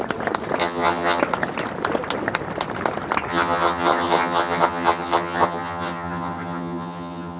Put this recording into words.
A marching band accompanies the changing of the Royal guard at Amalienborg palace in Copenhagen. Tascam DR-100 with built in uni mics.